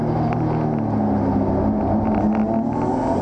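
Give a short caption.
BMW race car's engine heard from inside the cockpit, revving hard and falling in pitch several times as the driver lifts and changes gear.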